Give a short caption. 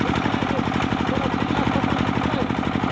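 Boat engine running steadily, close by, with a fast, even knocking pulse.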